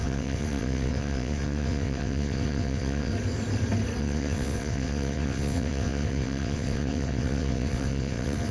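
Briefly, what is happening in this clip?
Steady running drone and road rumble of a small vehicle driving along a paved road, even throughout with no changes in speed.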